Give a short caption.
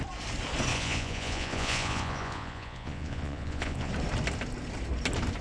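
Tram running on metre-gauge track: a steady low rumble from wheels and running gear.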